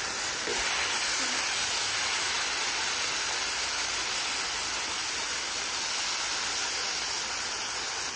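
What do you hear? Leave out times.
Marinated Angus chuck steaks sizzling on a hot, oiled flat-top griddle: a steady frying hiss.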